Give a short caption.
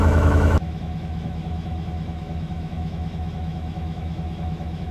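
Cold start of a 2017 Chevy Silverado 2500HD's 6.0L Vortec V8, heard at the tailpipe.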